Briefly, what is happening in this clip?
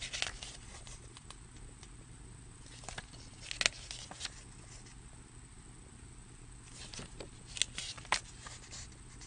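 Pages of a paper booklet being turned by hand.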